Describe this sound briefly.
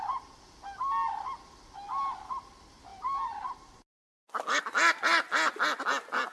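Cranes giving a series of about a dozen honking calls, each rising and falling in pitch.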